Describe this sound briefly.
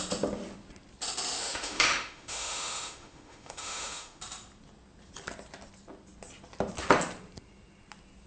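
A metal blade slitting the seal of a small cardboard box, and the box being handled and opened: scattered scrapes and clicks, with a couple of sharper knocks.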